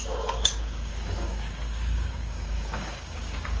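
Hand-cranked cast-iron corn mill grinding fresh, soft corn kernels: two sharp metallic clicks in the first second, then a faint, steady grinding.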